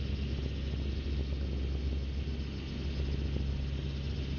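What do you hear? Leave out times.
Four turboprop engines of a C-130 Hercules running steadily in flight, heard inside the cockpit as a constant low drone with a steady hum.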